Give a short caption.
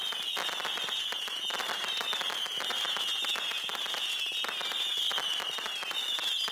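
Saturn missile battery firing a continuous barrage: many overlapping whistles, each falling slightly in pitch, over a rapid stream of small pops and reports.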